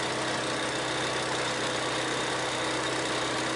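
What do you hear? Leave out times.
Pressure washer engine running steadily while liquid pours from the open outlet hose fitting and splashes onto concrete. The blue antifreeze coming out of the outlet is the sign that the pump is winterized.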